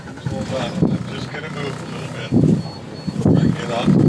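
People's voices in short, low bursts of talk, a few times.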